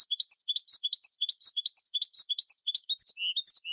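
Male goldfinch × canary hybrid (mixto de jilguero) singing: a fast run of repeated high chirping notes that shifts to a lower-pitched repeated phrase about three seconds in.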